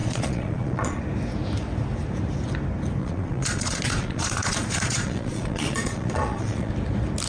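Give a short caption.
Foil Pokémon booster pack crinkling and rustling in the hands as it is readied to be opened, with scattered light clicks and snips.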